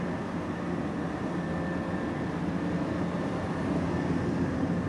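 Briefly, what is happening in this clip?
Steady hum and rumble inside a JR East 113 series electric train car.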